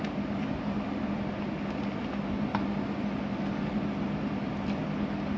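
Steady mechanical hum with a constant low tone, and a few faint ticks as a wooden spoon stirs chopped watermelon rind in a stainless steel pot.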